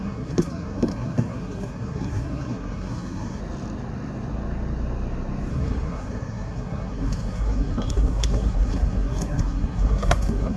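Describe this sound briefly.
Inside the cabin of a 2005 Toyota Prado driving a rough dirt forest track.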